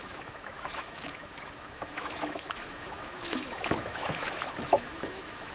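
Kayak paddling on calm water: paddle blades dipping and splashing in an irregular rhythm, with drips and small splashes between strokes and one sharper splash about four and a half seconds in.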